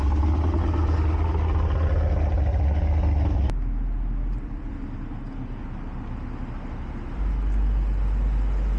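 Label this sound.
car engine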